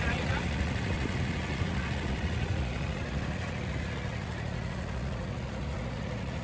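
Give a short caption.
Mitsubishi four-cylinder engine of an old Japanese air-blast orchard sprayer starting.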